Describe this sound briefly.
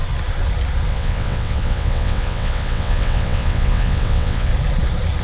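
Wind rumbling on the microphone of a bike-mounted action camera while riding.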